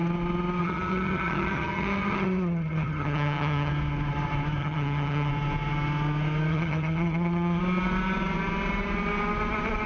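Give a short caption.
Racing kart engine heard onboard under load.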